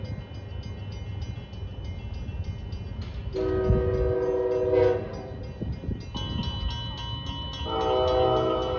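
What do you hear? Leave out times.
Passing train's air horn sounding a series of blasts, each a chord of several notes.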